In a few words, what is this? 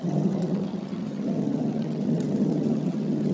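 thunderstorm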